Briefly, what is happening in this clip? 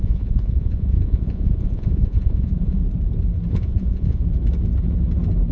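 Car driving with a steady low rumble of road and engine noise and a few faint clicks.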